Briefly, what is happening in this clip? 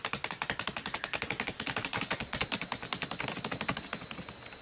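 Budgerigar pecking at paper or cardboard.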